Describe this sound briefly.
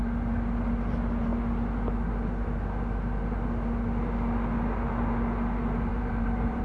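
Moving electric airport train heard from inside the passenger cabin: a steady running rumble with a constant hum.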